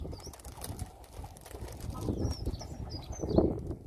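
Wind buffeting the microphone in uneven gusts, with a louder gust near the end, and faint short bird chirps high above it, a few about half a second in and more later on.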